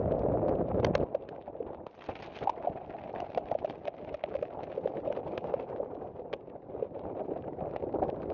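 Heavy rain and spray spattering on the camera and rain gear in a storm, a dense patter of drops. Wind buffets the microphone for about the first second.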